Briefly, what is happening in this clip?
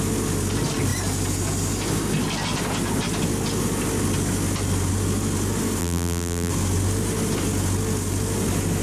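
A backhoe loader's diesel engine running steadily throughout, with people's voices faintly underneath.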